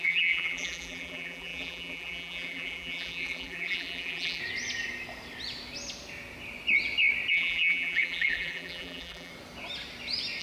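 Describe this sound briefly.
Small birds chirping and twittering.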